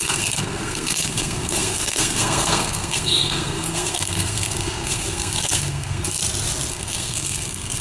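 Bubble wrap and plastic wrapping crinkling and rustling as wrapped kitchen knives are handled and drawn out of a cardboard box, with a few sharp clicks along the way.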